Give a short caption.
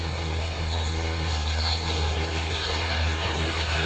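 Crawler bulldozer working rock fill: its engine runs with a steady low hum while its steel tracks squeal and clank.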